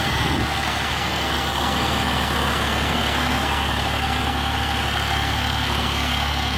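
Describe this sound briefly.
Massey Ferguson 240 tractor's three-cylinder Perkins diesel running at a steady speed while towing a leveller across tilled soil.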